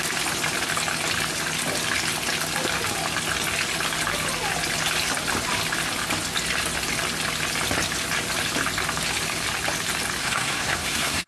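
Chicken pieces frying in hot oil in a wok: a steady sizzle thick with fine crackles and pops. Just before the end it cuts out for an instant and comes back a little louder.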